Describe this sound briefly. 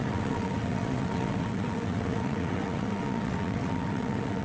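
Cog railway train running steadily, heard from inside the passenger car: a constant engine-and-running drone with a few steady whining tones over it.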